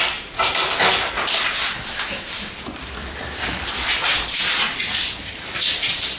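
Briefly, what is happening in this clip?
West Highland white terrier puppies, five weeks old, scampering on a hardwood floor, their paws and claws making a quick run of clicks and scrabbles.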